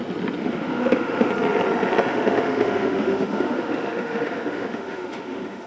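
Bachmann OO gauge USA S100 0-6-0T model locomotive running along the track, its small motor and gears whirring with a few clicks from the wheels on the rails. It grows louder as it approaches and fades as it runs away. It is a brand-new model on its first run, running smoothly.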